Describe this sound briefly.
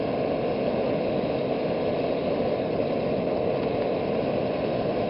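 Homemade forge running.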